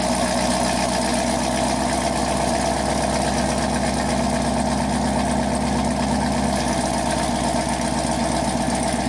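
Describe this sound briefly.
2021 Chevrolet Camaro 1LE engine running at idle just after being started with the key fob, heard from behind at its quad exhaust tips.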